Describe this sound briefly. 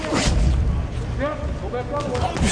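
Boxing punches landing on gloves and bodies, several sharp hits scattered through the moment, with faint shouting voices behind them.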